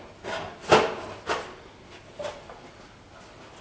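A handful of knocks and scrapes from a steel Jaguar E-type door frame being handled and shifted on a workbench, the loudest about a second in, then fainter ones.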